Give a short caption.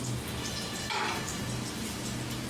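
Rava-coated oil sardines shallow-frying in a little oil in a nonstick pan, sizzling steadily and softly.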